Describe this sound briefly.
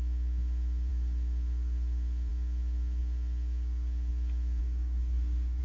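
Steady, loud electrical mains hum with a ladder of higher hum tones; nothing else is heard.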